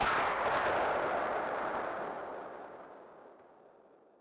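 .22 rifle shot, heard in slow motion: a sudden loud report just after the start, drawn out into a long boom that fades away over about four seconds.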